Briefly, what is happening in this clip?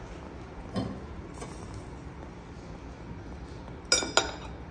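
A few soft clinks of tableware on a dinner table, the sharpest a quick pair.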